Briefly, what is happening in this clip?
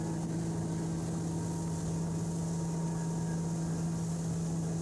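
Motorboat engine running at a steady towing speed, a constant even drone, over the rushing hiss of the churning wake and spray.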